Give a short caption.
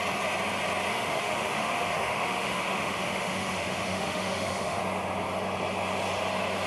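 Torum combine harvesters threshing wheat, with a tractor and grain cart alongside: a steady engine and machinery drone.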